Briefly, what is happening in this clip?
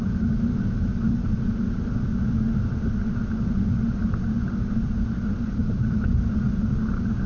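Steady low rumble of a car's engine and road noise heard from inside the cabin while driving in traffic.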